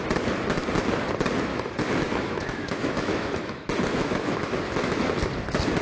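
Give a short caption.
Fireworks display in a dense, continuous barrage: rapid bangs and crackling overlapping without pause.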